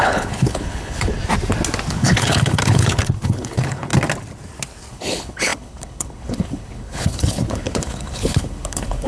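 Handling noise in an inflatable boat: scattered knocks, clicks and rubbing, with a louder stretch of rustling about two seconds in.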